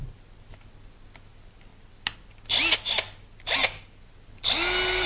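Milwaukee M12 FUEL right-angle impact wrench's brushless motor run in short trigger pulls, each spinning up with a rising whine: three short bursts, then a longer run of under a second near the end. The motor sounds fairly fast.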